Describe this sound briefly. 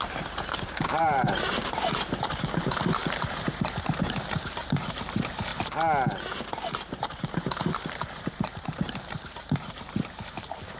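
Horses' hooves clip-clopping at a walk on a rough dirt road, as a two-horse team draws a loaded hay cart past.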